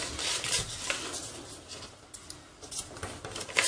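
Sheet of origami paper being handled and folded on a cutting mat: soft rustling and sliding, with a few light crisp clicks and a sharper one near the end.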